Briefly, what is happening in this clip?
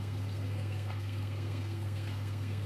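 Steady, loud low electric hum, with faint sizzling from meat frying in a pan and a few clicks and scrapes of a spatula.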